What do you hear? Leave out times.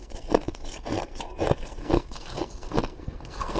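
Shaved ice being chewed: a dense, unbroken run of crisp, irregular crunches.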